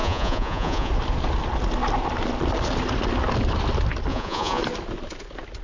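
Mountain bike rolling down a rough dirt trail: tyres crunching over dirt and loose stones, with irregular clicks and knocks from the bike rattling over bumps, over a steady low rumble of wind buffeting the microphone.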